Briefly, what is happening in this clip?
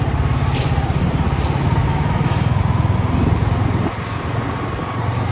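Motorcycle engine running steadily as the bike rides along, under a constant rush of wind and road noise.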